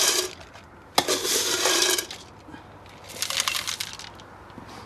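Dry dog kibble scooped from a metal pot and poured into aluminium cooking pots, rattling and clinking against the metal in three short pours.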